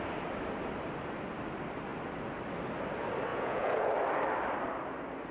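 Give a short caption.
An Airbus A350's twin Rolls-Royce Trent XWB turbofans run at takeoff thrust as the airliner rolls down the runway, heard from behind.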